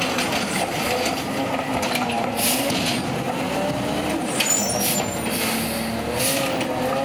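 McNeilus ZR automated side-loader garbage truck's natural-gas engine revved high to drive the hydraulic arm, its pitch rising and falling as the arm sets the cart down and stows before the truck moves off. Short air hisses, typical of the air brakes, come about two and a half and four and a half seconds in.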